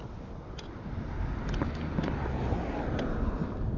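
An oncoming car passing, its road noise swelling and fading over a few seconds, with wind on the microphone and a few faint ticks.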